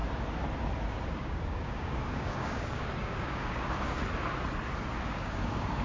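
Road traffic on a wet road after rain: a steady hiss of tyres on wet asphalt as cars pass, with one pass swelling louder about three and a half seconds in.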